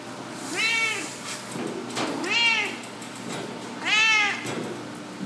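Domestic cat meowing three times, about a second and a half apart, each meow rising then falling in pitch; the last meow is the loudest.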